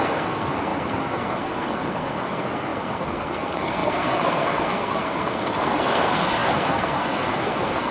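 Shallow seawater washing over a rocky shore: a steady rushing wash that swells a little about two-thirds of the way through.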